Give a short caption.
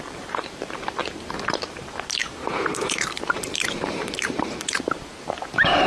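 A corgi chewing at its paws.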